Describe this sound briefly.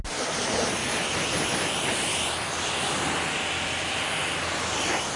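Kränzle 1322 pressure washer spraying a steady hissing jet of water onto a car body as the shampoo is rinsed off.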